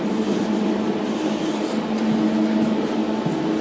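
A steady mechanical hum with a few faint clicks.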